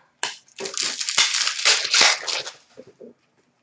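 Hands handling and sorting trading cards: a couple of seconds of rustling, slapping card stock with sharp clicks, the sharpest a little after two seconds in, then a few faint taps.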